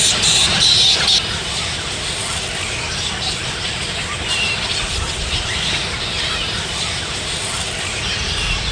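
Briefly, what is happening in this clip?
A large colony of giant fruit bats (flying foxes) chattering and squeaking, over a steady high hiss of calls.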